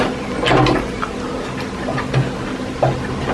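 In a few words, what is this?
hand tool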